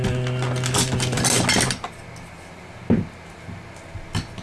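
Trading card being slid into a rigid plastic top loader: scraping plastic clicks about one to two seconds in, then two sharp separate clicks later on. A held, drawn-out hum of voice runs under the first two seconds.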